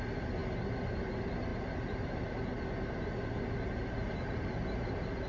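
Steady vehicle engine rumble heard from inside a car's cabin, with a faint, even hum running through it.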